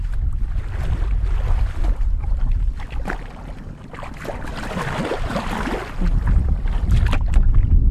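Legs wading and splashing through shallow muddy water in a flooded rice field, the splashing heaviest about halfway through, over a steady rumble of wind on the microphone.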